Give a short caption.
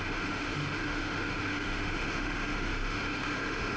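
A 2013 Can-Am 1000 XT ATV's V-twin engine runs steadily as the quad is ridden along a trail, with a few brief knocks along the way.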